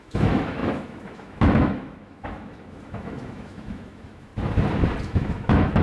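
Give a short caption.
Aerial fireworks shells bursting.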